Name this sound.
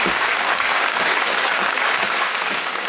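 applause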